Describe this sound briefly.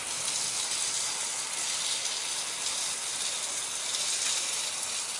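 Steady rain falling on palm fronds, an even hiss with no let-up.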